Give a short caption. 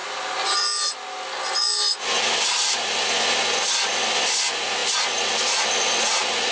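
Metalworking on steel angle iron.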